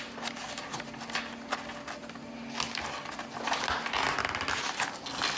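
Paper pages of a picture book being handled and turned: a couple of sharp taps, then paper rustling in the last second or two.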